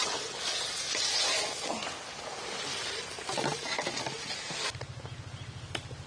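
Long-handled perforated metal ladle stirring chicken chilli curry in a large metal pot, scraping and knocking against the pot while the hot curry sizzles. About four and a half seconds in, this gives way to a quieter low, evenly pulsing hum.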